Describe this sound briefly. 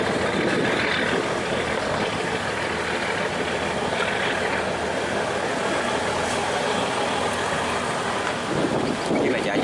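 Diesel engines of a passing loaded container barge running steadily, over the rush of water along its hull.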